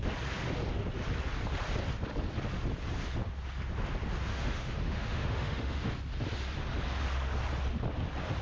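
Steady wind buffeting the microphone on a boat at sea, mixed with the rush of water along the hull.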